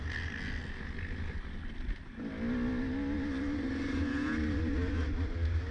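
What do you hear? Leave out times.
Two-stroke motocross bike's engine revving up and falling back again and again as it is ridden hard, under a heavy low wind rumble on the helmet-mounted microphone. A few sharp knocks cut in.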